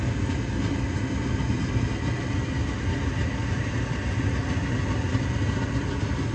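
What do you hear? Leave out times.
Pot of chicken sinigang boiling on the stove: a steady low rumble.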